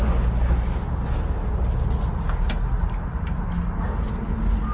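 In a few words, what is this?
backup alarm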